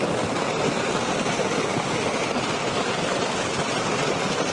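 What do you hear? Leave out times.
Water rushing steadily, a loud even hiss with no pitch, as in the flow through a draining pond's outlet.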